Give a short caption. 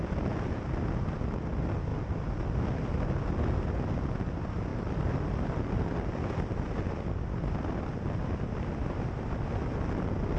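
Steady wind rushing over the microphone on a moving motorcycle, with the motorcycle's engine and road noise running underneath.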